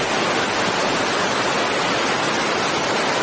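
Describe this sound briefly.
Muddy floodwater rushing through the open sluice gates of a river dam: a steady, loud, even rush of water noise.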